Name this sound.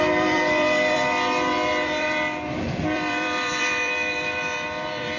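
train horn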